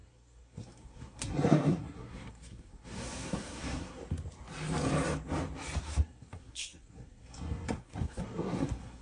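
Cardboard drone packaging being handled: rubbing and sliding in several short swells, with a sharp click about six and a half seconds in.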